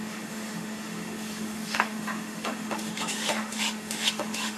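Metal utensil clinking and scraping against a pan as pasta is tossed with grated pecorino to form the cacio e pepe cream: irregular clicks that begin about two seconds in and come thicker toward the end, over a steady low hum.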